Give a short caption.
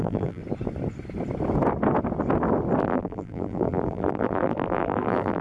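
Wind buffeting the microphone: a rough noise that swells and fades, with scattered small knocks and clicks.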